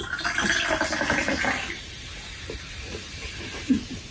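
Sprite soda poured from a can into a glass of ice, a fizzing, splashing pour that lasts about two seconds and then fades to soft ticks. A single light knock comes near the end.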